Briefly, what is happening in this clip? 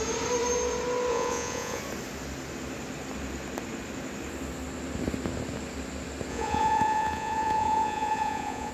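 A train running with a steady rumble.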